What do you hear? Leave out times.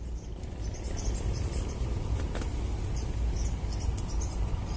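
Outdoor woodland ambience: a steady low rumble with faint bird chirps, and scattered light clicks and leaf rustles as tree branches are handled.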